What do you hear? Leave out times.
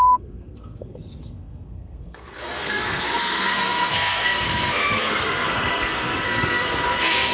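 Handheld electric leaf blower running with a steady whine.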